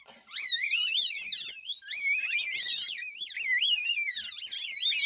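Several newborn Asian palm civet kits calling at once: high-pitched squeals that waver up and down in pitch and overlap almost without a break.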